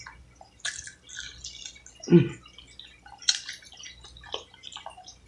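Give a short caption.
Close-up wet eating sounds: scattered lip smacks, sticky clicks and chewing from eating sauce-glazed fried chicken.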